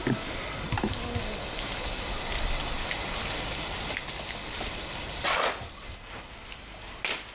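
Small wet clicks and drips as raw potato wedges are handled in a steel bowl of water, followed by two sharper knocks.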